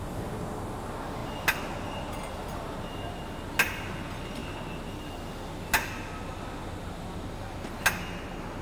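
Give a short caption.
Hammer knocking steel slitter blades and spacers on the shaft.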